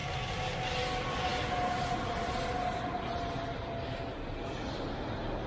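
Electric-hauled container freight train passing close by: a steady rumble and rattle of wheels and wagons on the rails, with a whine from the locomotives that dips slightly in pitch as they go past and fades about four and a half seconds in.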